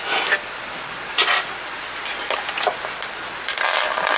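Irregular light clicks and taps of metal parts being handled and fitted at an engine's coolant water neck, with a short cluster of louder clicks near the end.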